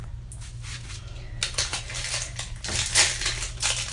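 Packaging crinkling and rustling as a stuck bubble bar is worked free of it by hand, sparse at first and busier from about one and a half seconds in, over a low steady hum.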